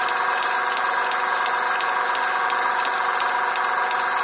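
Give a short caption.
Stuart S50 model steam engine running on compressed air at low pressure, ticking over steadily with a rapid, even beat of exhaust puffs. No air hisses from its joints: the leaks have been cured.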